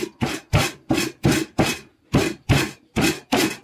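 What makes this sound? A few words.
mortar and pestle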